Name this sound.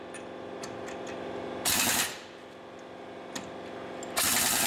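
impact wrench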